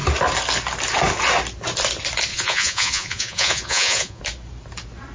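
Packaging crinkling and rustling as it is handled, a run of small irregular crackles and clicks that stops about four seconds in.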